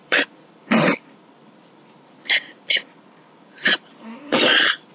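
A person's short, breathy vocal sounds, about seven brief bursts spaced over a few seconds, like coughs or throat clearing.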